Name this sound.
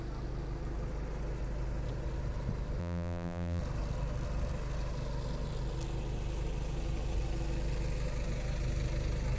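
vehicle engine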